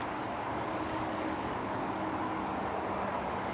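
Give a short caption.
Steady roar of distant road traffic.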